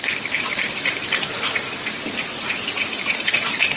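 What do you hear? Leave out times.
A cat lapping water from a bucket: quick, regular laps in several bouts, with short pauses between them.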